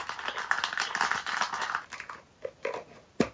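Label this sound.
packaging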